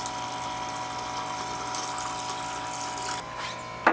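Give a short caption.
Refrigerator door water dispenser running into a mug as compressed air pushes the water out of the fridge's water line.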